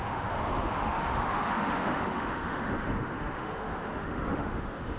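A road vehicle passing, its road noise swelling to a peak about two seconds in and fading by about four seconds, over the steady low rumble of wind on the microphone.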